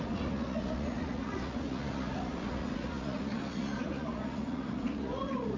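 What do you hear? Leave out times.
A steady low machine hum with a constant rumble underneath, and faint voices of people nearby.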